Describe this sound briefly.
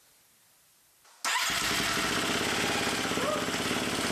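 Husqvarna FE 350 dirt bike's single-cylinder four-stroke engine, bored out to 366, running on its first start after a full rebuild.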